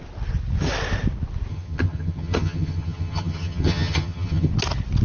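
Ice axe picks striking into waterfall ice: a few sharp, separate thwacks a second or more apart, the freshly sharpened picks biting cleanly.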